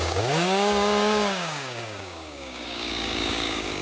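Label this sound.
chainsaw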